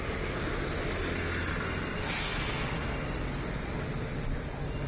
Huqiu Road, Shanghai - In the Street
walking in the Street, Binaural recording, Zoom H6+ Soundman OKM II
Shanghai, China, December 2013